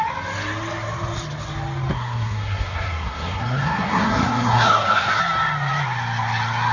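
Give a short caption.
Drift cars sliding around a circuit: engines revved hard, their pitch swooping up and down again and again as the throttle is worked, over the continuous screech and hiss of tyres spinning and skidding.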